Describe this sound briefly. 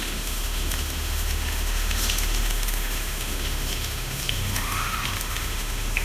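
Meat rolls (chả cuốn) sizzling in hot frying oil in a small pan: a steady hiss with scattered little pops.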